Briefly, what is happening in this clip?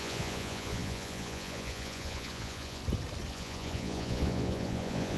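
Hooked Japanese sea bass thrashing and splashing at the water's surface amid churning surf.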